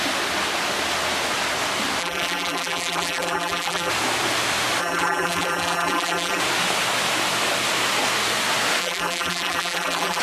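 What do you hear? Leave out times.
Pool's rock waterfall splashing: a steady, even rush of falling water.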